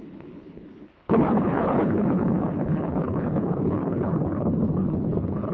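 Sergeant missile's solid-fuel rocket motor igniting at launch: a sudden loud roar about a second in that carries on and slowly fades. Before it there is only a faint film hiss.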